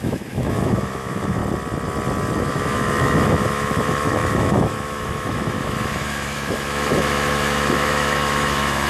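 Engine of a moving vehicle running steadily, a low hum with a higher whine above it. Wind rumbles on the microphone, and the engine's low note comes through more clearly in the second half.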